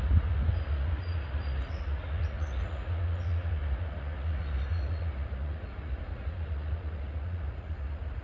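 Freight train hauling trash cars rumbling along the rails as it moves away, the low rumble slowly fading.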